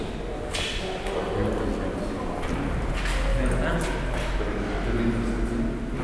Sé, Guarda Municipality, Portugal - Sé da Guarda
Sé da Guarda (cathedral), resonant space, people talking and walking, stereo, zoom h4n
29 June, ~15:00